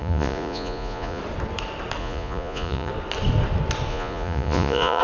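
Table tennis ball clicking off bats and table in an irregular rally, each hit a sharp tick. Near the end loud shouting breaks out as the point is won.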